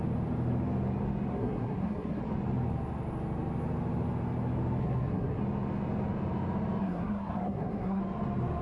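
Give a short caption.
Solaris Urbino 18 articulated bus with a Voith automatic gearbox idling with a steady hum.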